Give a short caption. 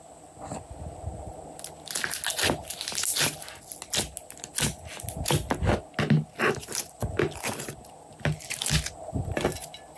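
Hands kneading and pressing glossy slime mixed with soft clay, giving irregular sharp pops and crackles as the sticky slime pulls and air pockets burst.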